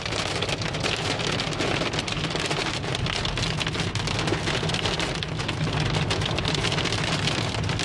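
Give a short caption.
Heavy rain drumming steadily on a car's roof and windscreen, heard from inside the moving car, with a steady low road and engine rumble underneath.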